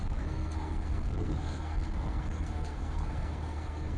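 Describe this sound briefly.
Motorcycle engine running steadily while riding, with wind and road noise on the microphone.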